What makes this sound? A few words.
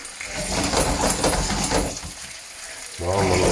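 frying pan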